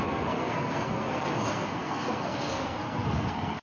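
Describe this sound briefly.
Road traffic going by on the street, a steady run of tyre and engine noise that includes a small truck towing a flatbed trailer.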